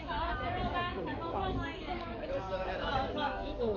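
Many voices talking over one another: the chatter of shoppers and stallholders in a crowded street market.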